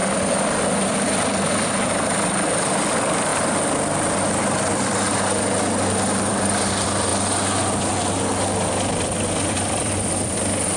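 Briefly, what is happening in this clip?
AgustaWestland AW139 helicopter lifting off and climbing away, its twin turboshaft engines and five-blade main rotor at takeoff power. It makes a steady loud rotor drone with a thin high turbine whine.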